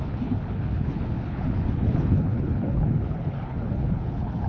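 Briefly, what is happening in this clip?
Surf breaking and washing up a black volcanic sand beach, with wind buffeting the microphone.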